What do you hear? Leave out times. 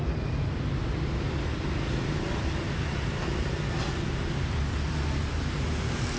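Steady street traffic, mostly motorbikes and cars passing.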